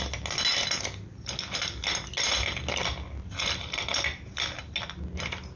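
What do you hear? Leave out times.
Thick slate pencil sticks clattering and clinking against one another and the plate as a hand rummages through them.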